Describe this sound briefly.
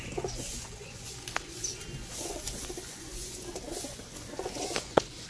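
A flock of domestic pigeons cooing over and over as they feed together on scattered grain.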